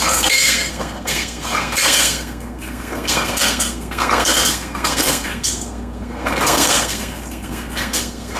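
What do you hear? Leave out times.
Cups and dishes clattering as they are handled.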